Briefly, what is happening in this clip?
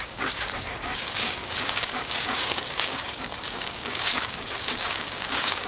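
Irregular rustling and scuffing on dry grass and fallen leaves, made by a person and a black German Shepherd on a leash walking and moving about together.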